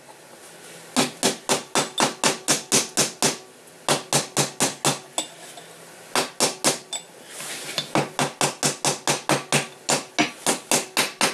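Hammer tapping a small cap into a rebuilt shock absorber to seat it: sharp, rapid taps, about four a second, in several runs with short pauses between.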